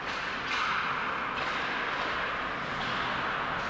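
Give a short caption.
Ice rink ambience: a steady hum of the arena with hockey skates scraping and carving on the ice in several short hissing swells.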